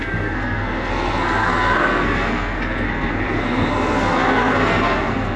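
Inside the cab of a 1975 Chevrolet C20 pickup at highway speed: a steady low engine drone with road and wind noise. The noise swells twice as traffic passes.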